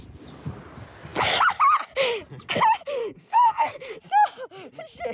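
A young man laughing breathlessly in short rising-and-falling notes, about three a second, after about a second of soft hiss.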